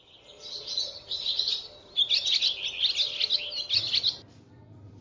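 Birds chirping in a dense, rapid twittering chatter that stops abruptly about four seconds in, leaving a faint low hum.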